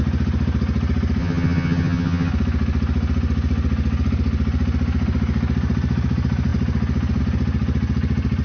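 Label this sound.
motorcycle engine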